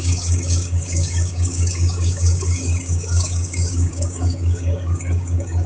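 Boat engine running steadily: a low throb that pulses about five times a second, with a faint hiss of water over it.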